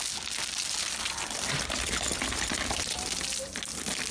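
Irregular splashes, drips and crackles of water on a wet Cane Corso during its bath.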